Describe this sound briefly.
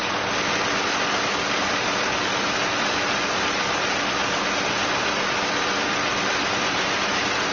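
Helicopter cabin noise.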